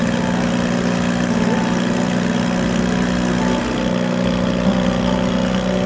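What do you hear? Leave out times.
Small outboard motor running at a steady speed, driving the boat along with water churning behind it; its hum holds a level pitch.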